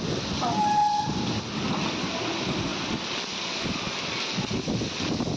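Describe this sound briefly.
Heavy monsoon-style rain pouring down, a loud steady hiss with a low rumble underneath.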